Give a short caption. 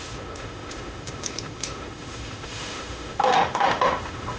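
Gloved hands fitting a motorcycle speed sensor into its sprocket-cover housing.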